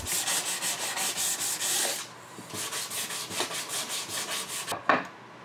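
Hand sanding block rubbed back and forth over the edge of a walnut leg in quick strokes, about five a second, putting a small chamfer on it. The strokes pause briefly near the middle and stop about a second before the end.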